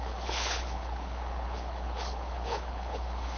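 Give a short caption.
Pencil sketching on paper.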